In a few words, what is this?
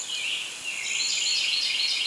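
songbird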